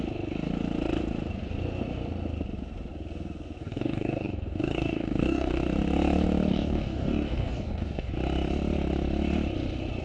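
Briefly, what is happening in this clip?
Motocross motorcycle engine of the twin-shock era under hard riding, revving up and dropping back again and again as the throttle is opened and closed.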